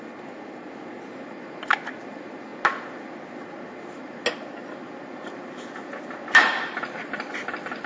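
Aerosol spray can being handled and shaken: a few sharp clicks, then a loud clack about six and a half seconds in followed by a couple of seconds of fast, fading rattling ticks. A steady shop hum runs underneath.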